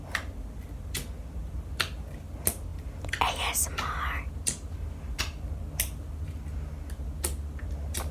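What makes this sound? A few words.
slime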